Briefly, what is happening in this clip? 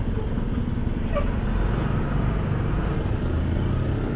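Yamaha motorcycle engine running at low speed while crawling in slow street traffic, a steady low rumble mixed with the engines of trucks and other vehicles close by.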